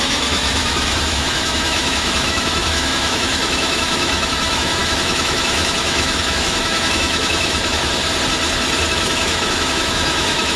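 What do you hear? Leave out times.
Handheld electric drum drain auger running steadily, its cable spinning inside a kitchen sink drain line to clear a backed-up stack, with a constant low hum. Dirty water pours from the open tailpiece into a bucket below.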